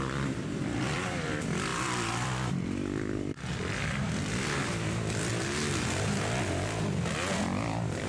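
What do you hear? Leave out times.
Motocross dirt bike engine revving hard, its pitch rising and falling again and again as the rider works the throttle.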